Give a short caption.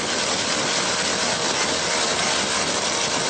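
Power ice auger's small engine running at high speed without a break, boring a hole through lake ice; its pitch wavers slightly as the load changes.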